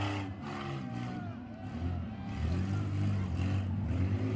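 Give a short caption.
Several demolition-derby minivan engines revving at once, their pitch rising and falling as they push and ram.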